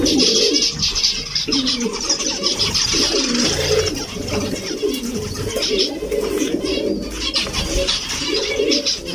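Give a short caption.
A flock of zebra finches calling and chattering continuously, with a lower-pitched repeated call from a bird not in view running underneath.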